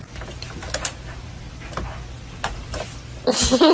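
Irregular light clicks and taps from a plastic pet-door flap as a cat paws at it and pushes through. Near the end, a short loud voice with a wavering pitch.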